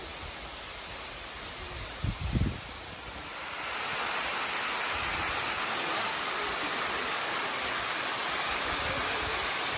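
Steady rushing of a tall waterfall, King David's Stream waterfall in the Ein Gedi oasis, growing louder and brighter about four seconds in. A brief low thump about two and a half seconds in.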